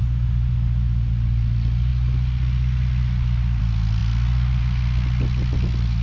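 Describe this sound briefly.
Ford 8N tractor's four-cylinder engine running steadily.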